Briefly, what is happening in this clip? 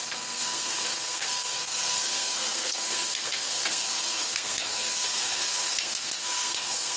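Steady hiss of steam as a red-hot steel tire, shrunk onto a wooden wheel, is cooled with a water hose. Short runs of quick, sharp clicks come through the hiss.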